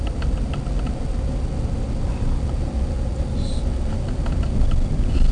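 Car driving, heard from inside the cabin: a steady low rumble of engine and road noise, with a few faint light clicks.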